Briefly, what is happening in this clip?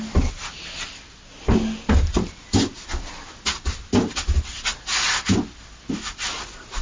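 Irregular soft thumps and taps of a party balloon being kicked and batted to keep it in the air, mixed with shuffling steps.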